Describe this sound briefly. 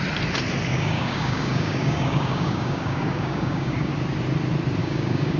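Steady low rumble of road traffic.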